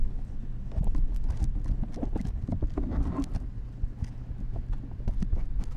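Handling noise on a 3Dio Free Space binaural microphone as RHA CL750 earphones are pushed into its rubber ears: irregular knocks, scrapes and rubbing with a low rumble, picked up directly by the ear microphones. It comes in two bouts, about a second in and again from about five seconds.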